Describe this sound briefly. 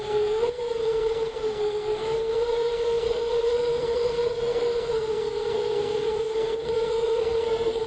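Motor and propeller of a radio-controlled aircraft, heard from a camera on board.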